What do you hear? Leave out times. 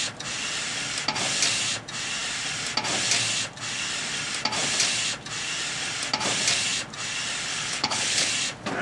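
NC-610A direct-to-garment T-shirt printer at work.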